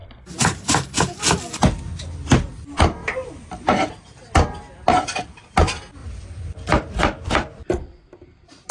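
Kitchen knife striking a wooden cutting board again and again, cutting up peeled garlic cloves: a string of sharp, irregular chops, about two a second, starting about half a second in.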